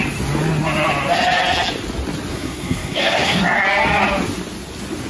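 Sheep bleating: two calls of about a second each, one about half a second in and one about two and a half seconds in, with the tail of another at the very start.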